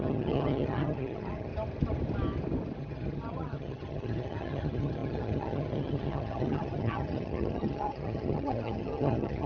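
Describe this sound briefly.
Long-tail boat's engine running steadily under way, with people talking over it.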